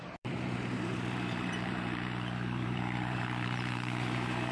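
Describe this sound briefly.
Diesel tractor engine running steadily under load as it hauls a loaded sugarcane trolley, a steady drone that grows slowly louder as it approaches.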